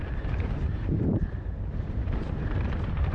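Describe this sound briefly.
Mountain bike riding fast down a dirt and stony forest trail: wind buffeting the helmet-mounted microphone over the rumble and rattle of tyres and bike on rough ground.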